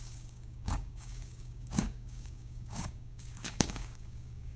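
Thick buttercream slime being pressed, spread and stretched by hand, a soft tearing sound, with four sharp clicks about a second apart, the last the loudest.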